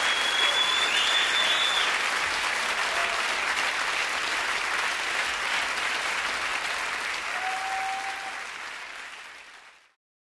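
Audience applauding, the clapping fading out over the last two seconds and ending in silence.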